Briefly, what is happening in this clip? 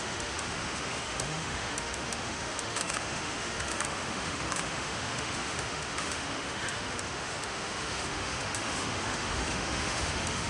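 Steady rushing outdoor noise of wind and distant ocean surf.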